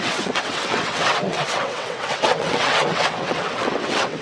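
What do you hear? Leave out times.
Volcanic eruption heard as a dense run of irregular cracks and pops with little deep rumble, starting suddenly.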